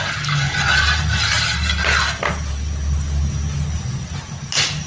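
A spoon stirring orange-coloured water in a steel pot on a gas burner, with a swishing of liquid in the first two seconds and a couple of light knocks of the spoon about two seconds in, over a steady low hum. A single sharp clink near the end is the loudest sound.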